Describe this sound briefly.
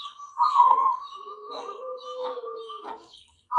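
Zebra doves (perkutut) cooing.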